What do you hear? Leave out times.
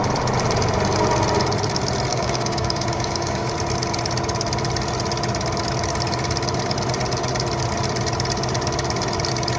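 Engine idling steadily.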